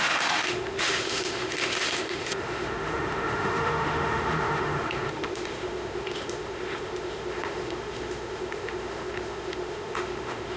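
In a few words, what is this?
plastic wrap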